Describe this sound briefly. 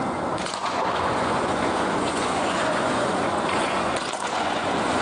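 Ice hockey skates scraping and carving on rink ice as young players skate after a faceoff.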